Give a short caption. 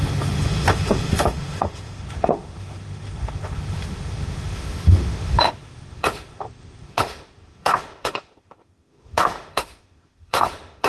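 Hammer blows on a steel socket set over a heavy truck driveshaft U-joint, driving the yoke to push the bearing cup out.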